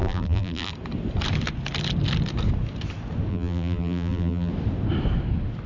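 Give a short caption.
Wind blowing on the microphone, a steady low rumble, with scattered crackles and rustles from gloved hands handling a bait packet and hook.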